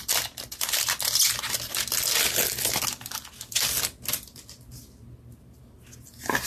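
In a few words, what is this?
foil wrapper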